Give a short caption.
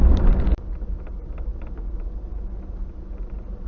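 Vehicle driving on a rough dirt track, heard from a dash camera in the cab: a heavy low rumble with frequent knocks and rattles from the bumpy surface.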